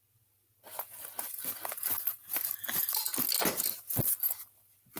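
Cloth rustling and scraping close to the microphone as a fabric puppet is handled, a dense crackly run of rustles starting about a second in and lasting about four seconds, loudest in the middle, with one more brief rustle near the end.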